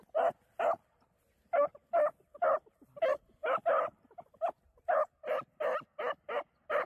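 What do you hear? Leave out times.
Beagle pups giving tongue on a rabbit's scent trail.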